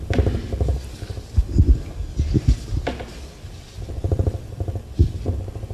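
Handling noise on a table microphone: irregular soft low thumps and knocks with some rumble, as things are moved about on and near the desk.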